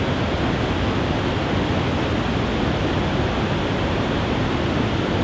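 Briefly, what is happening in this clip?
Small waterfall pouring over a low rock ledge into a river pool: a steady, unbroken rush of falling water.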